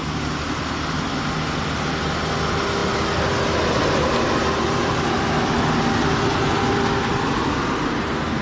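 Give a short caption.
JCB backhoe loader's diesel engine running under load as its front bucket pushes and spreads gravel, with a hiss of scraping stones over the engine.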